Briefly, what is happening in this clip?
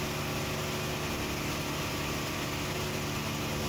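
A boat's engine running steadily at cruising speed: a constant drone with a hiss of rushing noise over it.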